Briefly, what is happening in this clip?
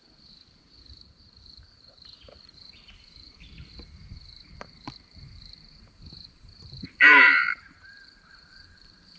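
Bush insects trilling in a steady, pulsing high note throughout, with faint rustling.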